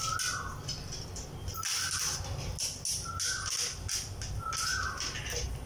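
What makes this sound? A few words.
parrot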